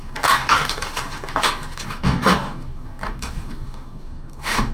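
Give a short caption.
Cardboard trading-card box and its packaging being handled: a string of irregular clicks, crinkles and short rustles.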